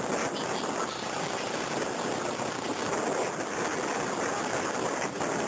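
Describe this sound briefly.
Loud, steady rush of storm wind on the microphone while moving along a road, with a vehicle engine running under it.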